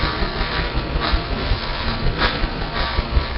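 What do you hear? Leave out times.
Aluminium foil crinkling and crackling in short bursts as it is folded and crimped shut around a fish packet.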